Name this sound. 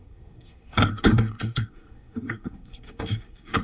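plastic housing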